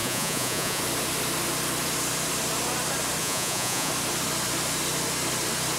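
Coffee husking machine running steadily: a loud, even rushing from its blower and husking drum over a low, constant motor hum.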